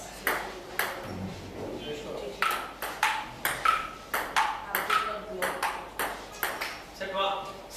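Table tennis rally: the plastic ball clicking off rubber paddles and bouncing on the tabletop in quick alternation, about two to three sharp pings a second.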